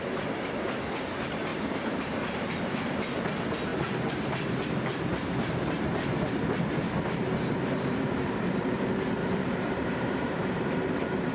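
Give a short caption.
Passenger coaches of a steam-hauled special train rolling slowly past, a steady rumble of wheels on the rails.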